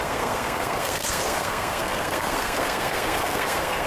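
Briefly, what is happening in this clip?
Shallow stream riffles running, a faint steady rush of water, with a few soft knocks now and then.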